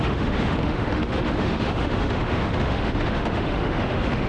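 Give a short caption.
Steady wind blasting the microphone of a Can-Am Ryker 900 three-wheeled motorcycle riding at speed, with the machine's running and road noise buried beneath it.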